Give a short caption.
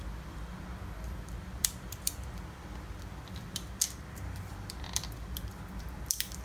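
Scissors snipping and plastic shrink wrap crackling and tearing as it is cut and peeled off an 18650 lithium-ion battery pack.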